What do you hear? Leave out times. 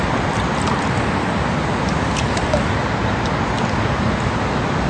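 A hooked crucian carp splashing and sloshing in shallow water as it is drawn to the bank, over a steady rushing background noise, with a few light clicks.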